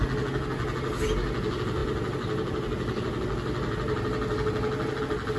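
A steady low mechanical hum in a small room.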